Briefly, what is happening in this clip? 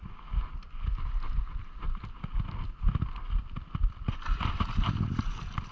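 Wind buffeting the microphone in irregular low thumps over a steady background noise.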